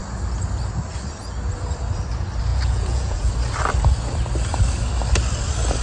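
RC rock crawler climbing over granite boulders: tyres scrabbling and knocking on the rock over a low steady rumble, with a few sharp clicks about two and a half, three and a half and five seconds in.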